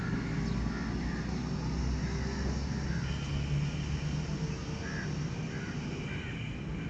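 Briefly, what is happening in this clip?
Outdoor ambience.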